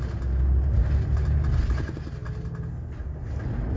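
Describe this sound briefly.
Highway bus's diesel engine and road noise heard inside the cabin while driving.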